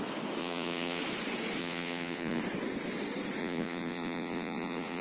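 Floodwater rushing through and below a dam's open sluice gates: a steady, even rush of turbulent water.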